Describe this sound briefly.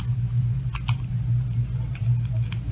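Hand screwdriver turning a wood screw into a wooden mousetrap base, giving scattered small clicks and creaks over a steady low hum.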